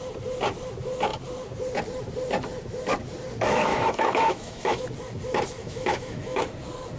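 Canon Pixma MX452 inkjet printer printing: faint repeated clicks and whirring from the print head and paper feed, a few a second, with a louder stretch of movement about three and a half seconds in.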